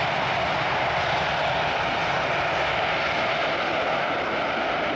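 Boeing 737-600's twin CFM56-7B turbofan jet engines running at high power as the airliner rolls down the runway: a loud, steady jet engine noise that eases slightly near the end.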